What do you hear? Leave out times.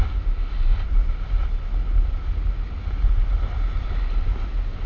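Wind buffeting a GoPro's microphone during a ski run, a steady low rumble, with the hiss of skis sliding over packed snow.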